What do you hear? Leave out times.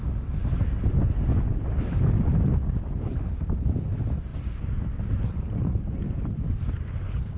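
Wind buffeting the microphone of a moving action camera while skiing, with the hiss and scrape of skis on chalky, tracked snow.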